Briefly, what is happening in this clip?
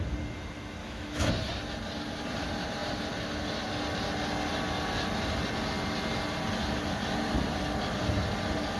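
Antonov An-124-100 landing gear being cycled during a retraction test on jacks.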